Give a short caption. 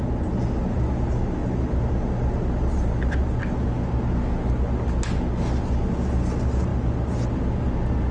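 Steady low hum of background machine or room noise, with a few faint light clicks scattered through it.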